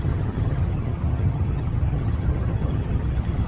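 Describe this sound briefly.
Busy city street traffic, cars and buses running past, over a steady low rumble.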